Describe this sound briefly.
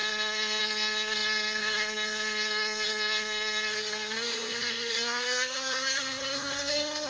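HK Skipper electric RC waterplane heard from its onboard camera.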